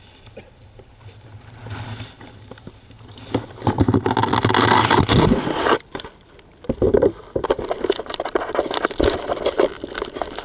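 Grass and dry stems rustling and scraping right against an onboard FPV camera's microphone as the camera shifts in the grass. It comes in a loud burst from about three and a half seconds in, then turns to uneven crackling with a few sharp knocks.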